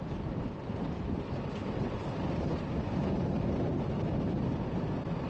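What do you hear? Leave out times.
A four-wheel-drive vehicle's engine running steadily, with wind noise on the microphone.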